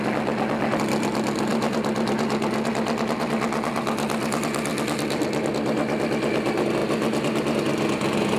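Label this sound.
motorcycle engine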